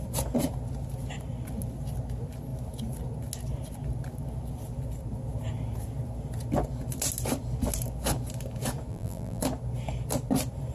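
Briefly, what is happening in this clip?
Slime dusted with baby powder being kneaded and pressed against a tabletop: irregular sticky pops and crackles, some much sharper than others, over a faint steady hum.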